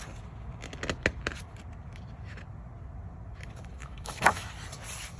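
Paper pages of a large art book being handled: a few light clicks about a second in, then the sharpest, loudest rustle about four and a half seconds in as a page is turned.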